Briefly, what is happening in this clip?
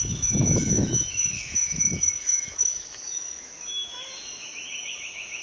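Outdoor chorus of insects and birds in summer grassland: a steady high-pitched buzz with repeated short rapid trills and scattered chirps.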